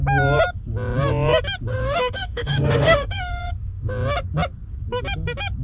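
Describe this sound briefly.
Canada geese honking.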